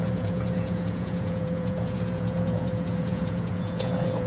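Cooling fans of an HP 5890 Series II gas chromatograph running, a steady hum with a thin constant tone above it; the fans are working normally.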